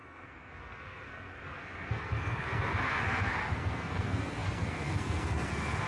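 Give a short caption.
An East Midlands Railway HST (Class 43 diesel power cars with Mk3 coaches) passing at speed.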